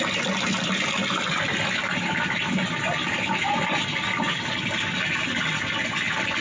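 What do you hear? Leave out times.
Running water, a steady rushing pour like a tap filling a basin, with a couple of small knocks.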